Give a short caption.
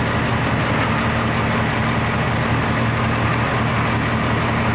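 Heavy diesel engines of an excavator and a dump truck running steadily, an even low drone with no breaks.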